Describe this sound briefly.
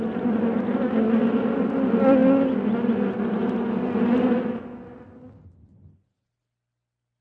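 A dense, steady buzz of many honeybees in flight.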